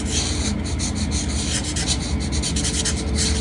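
Black Sharpie marker rubbing on paper in many quick short strokes as it colours in a small dark area; faint, over a steady low hum.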